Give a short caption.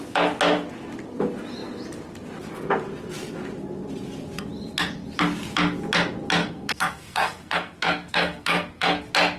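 A hammer strikes the hooped handle of a Japanese chisel, cutting into a wooden board. Each blow is a sharp knock with a short ring.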